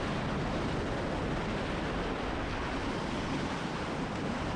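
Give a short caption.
Small ocean waves breaking and washing up the beach in the shallows, with wind buffeting the microphone.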